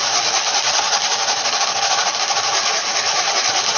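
Water and coarse gravel being swirled round a plastic gold pan: a steady, gritty swishing hiss of stones rolling and scraping over the plastic.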